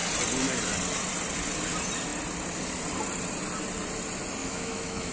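Steady outdoor rushing noise of road traffic, with no single event standing out.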